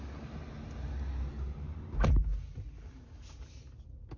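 Driver's door of a 2023 Ford F-150 Lightning pickup shut with one heavy thud about two seconds in. A couple of short clicks near the end come from the push-button start being pressed.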